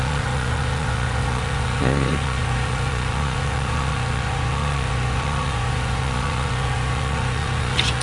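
A steady machine hum, low and even with a buzz of overtones, running without change. A brief voice-like sound comes about one and a half seconds in.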